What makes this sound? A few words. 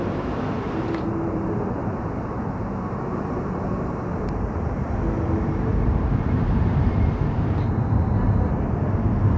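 station ambience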